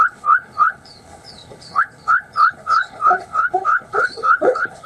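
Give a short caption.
A person whistling: one long held note.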